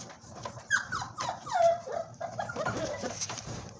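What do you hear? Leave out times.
American Bully puppies whining.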